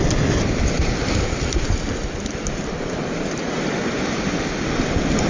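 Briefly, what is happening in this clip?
Sea surf washing over shore rocks, with wind buffeting the microphone. A few light clicks sound through it.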